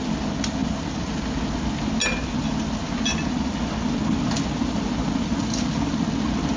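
Cooking in a Dutch oven: a handful of short, sharp clicks and clinks, the loudest about two and a half seconds in, over a steady low rumble.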